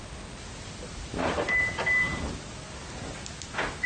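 Light knocks and clicks at the shut tailgate of a Toyota Rush. Two short high beeps come about two seconds in, and another short beep comes near the end.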